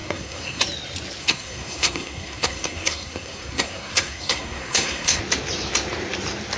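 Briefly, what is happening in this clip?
Hand hedge shears snipping ficus twigs and leaves while trimming a topiary.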